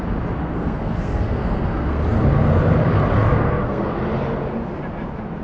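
Steady outdoor city noise heard from a high rooftop: distant traffic hum and rumbling wind, swelling louder around the middle. A single sharp click comes just before the end.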